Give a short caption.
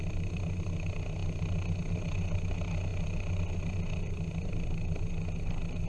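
Twin piston engines and propellers of a Piper PA-23 Apache running at low taxi power, heard from inside the cabin as a steady low drone.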